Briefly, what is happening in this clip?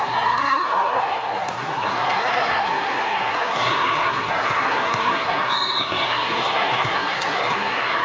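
Steady din of a large sports hall with volleyball matches on several courts: many voices and balls bouncing and being hit, heard as a stream of short knocks.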